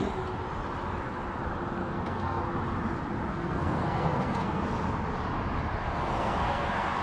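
Steady road noise from traffic on the interstate highway below the bridge, swelling a little past the middle as vehicles pass underneath.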